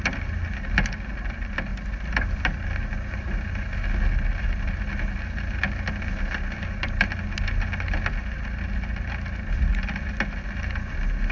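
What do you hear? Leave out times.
Land Rover Discovery 300Tdi's 2.5-litre four-cylinder turbodiesel running steadily as the vehicle drives along a muddy off-road track, a low rumble with many short sharp clicks and knocks scattered through it.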